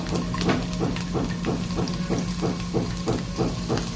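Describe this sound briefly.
Garlic cloves frying in hot oil in a small pan for a tempering.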